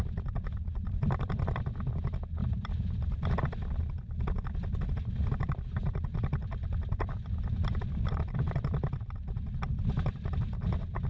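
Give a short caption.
Road noise inside a vehicle driven fast over a rough dirt road: a steady low rumble of engine and tyres, with frequent knocks and rattles as it jolts over the gravel.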